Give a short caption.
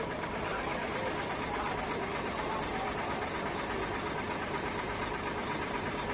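Truck engines idling in a steady, unbroken drone.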